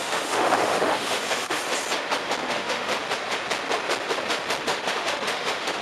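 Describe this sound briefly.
Railway carriage running along the track, a wheel with a flat spot knocking on the rail in a fast, even beat over the steady rumble of the wheels.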